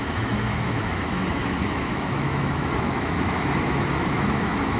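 Steady road and engine noise of a Toyota HiAce camper van driving, with a low hum under the tyre and wind noise.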